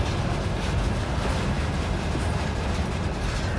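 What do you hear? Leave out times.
Freight train of open gondola wagons rolling past: a steady rumble of wheels on the rails, broken by short knocks as the wheels cross rail joints.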